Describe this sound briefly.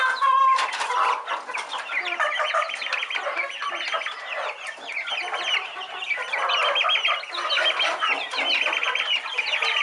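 A flock of chickens clucking and chattering continuously, many birds calling at once.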